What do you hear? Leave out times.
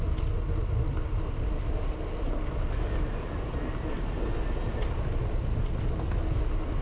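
Wind rushing over the microphone of a rider on a moving bicycle: a steady low rumble with no breaks.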